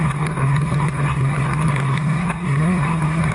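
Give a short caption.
A 50 hp outboard motor running steadily at cruising speed, pushing the boat along under way.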